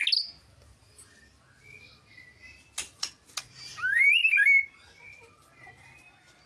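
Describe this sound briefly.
White-rumped shama (murai batu) singing in separate phrases with pauses between them.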